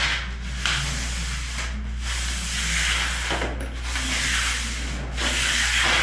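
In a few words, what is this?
trowel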